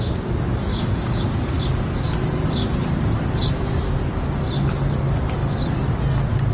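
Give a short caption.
City rooftop ambience: birds chirping in quick, repeated high calls over a steady low rumble of distant traffic.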